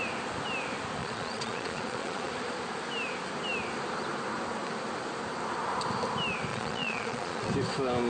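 A honey bee colony humming steadily from a hive opened for inspection, its frames being lifted out. A bird repeats a pair of short, high, falling notes about every three seconds.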